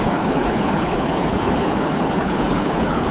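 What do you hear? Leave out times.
Ocean surf washing steadily onto a sandy beach, with wind rumbling on the microphone.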